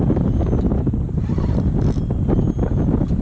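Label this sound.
wind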